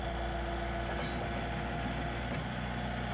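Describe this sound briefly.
Bobcat S250 skid steer loader's diesel engine running steadily as the machine drives and works its bucket.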